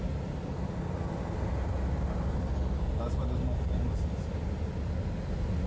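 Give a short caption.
Steady low road rumble and engine noise inside the cabin of a vehicle moving along the road.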